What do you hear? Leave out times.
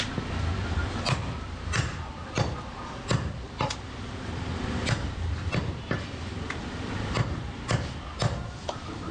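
Butcher's cleaver chopping goat ribs and meat on a wooden chopping block.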